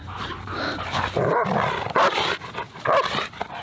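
Two German Shepherds vocalizing in short, repeated calls while playing together, several times across the few seconds.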